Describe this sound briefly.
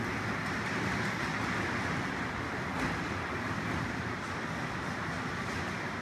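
Kids' ride train running on a steel track, its cars and wheels giving a steady mechanical running noise.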